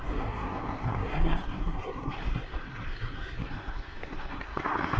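Loud low rumble with dense crackling and popping, the crackle thickest in the second half.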